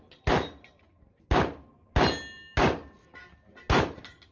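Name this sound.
pistol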